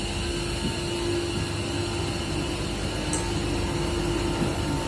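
Railcar rolling slowly along the track: a steady mechanical hum with a constant held tone, and a single light click about halfway through.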